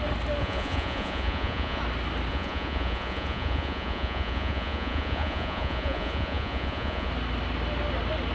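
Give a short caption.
A steady low rumble runs throughout.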